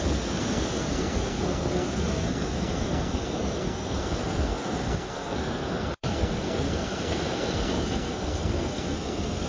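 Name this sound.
ocean surf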